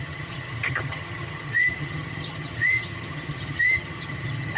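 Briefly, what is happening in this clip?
Young partridges calling.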